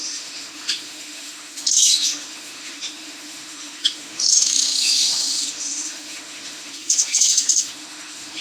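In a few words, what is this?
songbird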